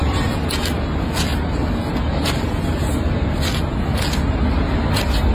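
Steel nail blade scraping a thickened toenail in short strokes, heard as irregular sharp ticks about once or twice a second over a steady low rumble.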